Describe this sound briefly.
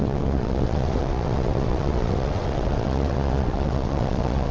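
Steady rumble of a car driving on city streets: tyre and road noise mixed with wind buffeting the microphone, even throughout.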